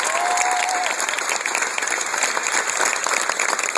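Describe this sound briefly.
Audience applauding.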